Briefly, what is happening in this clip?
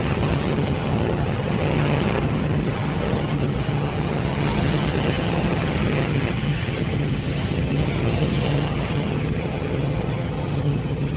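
Steady jet whine and rush from a parked Boeing 737-800, typical of its auxiliary power unit running with the main engines shut down.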